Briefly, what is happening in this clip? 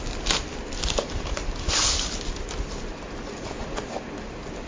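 Plastic packaging and bubble wrap being handled by hand as a parcel is unpacked: steady crinkling and rustling with irregular sharp crackles.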